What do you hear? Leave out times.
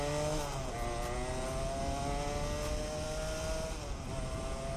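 Kawasaki AR80's two-stroke single-cylinder engine accelerating hard through the gears. The pitch climbs in each gear and drops back at each upshift.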